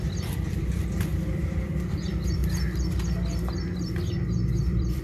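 A small bird chirping in quick repeated runs of high notes, about four or five a second, at the start and again from about one and a half seconds in, over a steady low hum.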